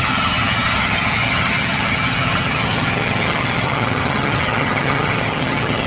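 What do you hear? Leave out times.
A small petrol engine idling steadily, with an even low hum.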